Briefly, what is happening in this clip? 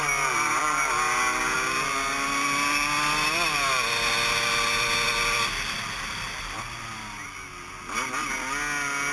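Suzuki AX100's two-stroke single-cylinder engine, heard from on board, revving hard through the gears.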